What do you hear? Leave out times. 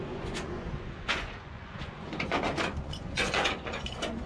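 Clanks and knocks of metal gear and climbing on a steel car-hauler trailer, with perforated steel decks, ladder and straps.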